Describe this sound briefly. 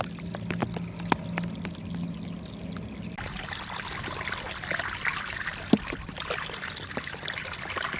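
Muddy water pouring and trickling through a narrow drainage channel.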